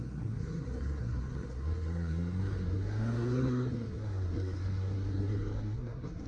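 Motorcycle engine running under load on a rough dirt track, its pitch climbing as it revs up about two seconds in, then easing back to a steadier lower note.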